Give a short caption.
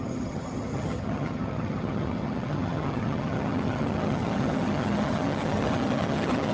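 VolkerRail on-track maintenance machine DR75503 running slowly along the platform line.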